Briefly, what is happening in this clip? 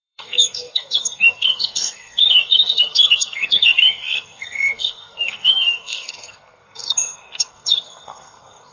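Eurasian blackcap singing: several phrases of fast, varied warbling with short pauses between them, over a faint steady background hiss.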